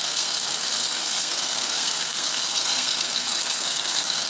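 Water aspirator running: tap water rushing steadily through it as it pulls vacuum on a filter funnel.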